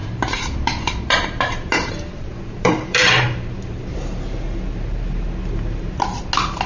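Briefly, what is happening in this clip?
Metal spoon clinking and scraping against a plate and a metal cooking pot as spices and curd are spooned in.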